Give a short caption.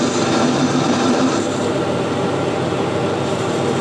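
Metal lathe running, with a parting-off tool cutting into a spinning metal bar held in a collet chuck.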